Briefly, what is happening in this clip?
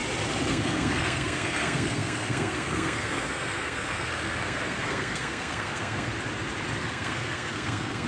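Steady rain on a flooded street, with cars now and then driving through the standing water.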